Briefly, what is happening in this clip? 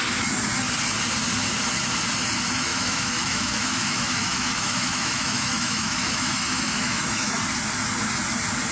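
Robot's motor-driven grinding head sanding the edges of a stack of laminated furniture boards, a loud steady grinding noise.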